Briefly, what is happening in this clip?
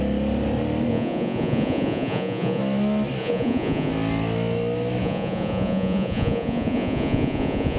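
Race car engine at racing speed, heard from inside the cockpit.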